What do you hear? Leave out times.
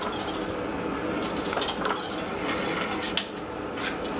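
Massey power hammer running and striking continuously, its dies hammering a red-hot pattern-welded steel sword blade to draw it out, over the steady hum of the hammer's motor.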